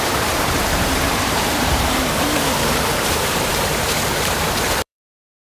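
Small waterfall and creek rushing steadily over rocks into a pool. The sound cuts off suddenly about four and a half seconds in.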